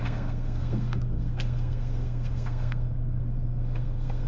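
Steady low hum inside a lift car, with a few light clicks and the rustle of handled paper.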